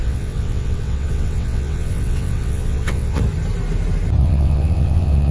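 Diesel truck engine running while driving, heard from inside the cab, with two light clicks a little past two and a half seconds in. After an abrupt change about four seconds in, a diesel truck idles with a steady low hum.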